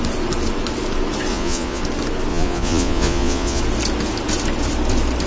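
Fingers mixing a wet yogurt-and-spice marinade in a stainless steel plate: faint, irregular squishing with quick light ticks against the steel.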